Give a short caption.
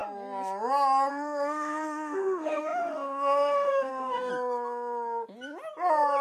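Dog howling in a series of long, drawn-out howls.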